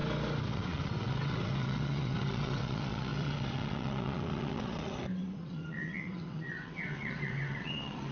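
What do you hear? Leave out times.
Outdoor ambience picked up by a phone's microphone.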